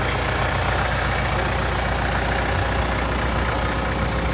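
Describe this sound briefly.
Kubota compact tractor's diesel engine idling steadily.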